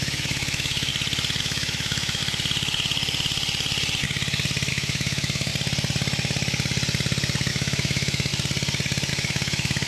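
Small engine running steadily with a fast, even beat and a high hiss over it: the motor pump draining the pond.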